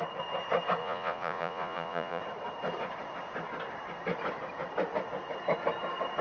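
Saddle-tank industrial steam locomotive moving slowly with a short train of wooden wagons: irregular clanking and clattering of wheels, couplings and buffers, several knocks a second, with a faint steady high whine over it.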